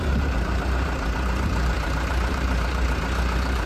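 A bus's diesel engine idling with a steady low rumble, a faint steady whine running over it.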